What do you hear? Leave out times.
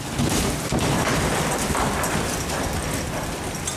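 Hoofbeats of a cutting horse on soft dirt arena footing.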